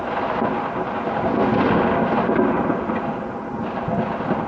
Rijeka, Croatia, Fireworks - 2014 Fireworks
31 December 2013, 23:50